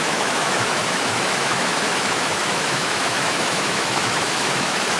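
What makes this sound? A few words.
river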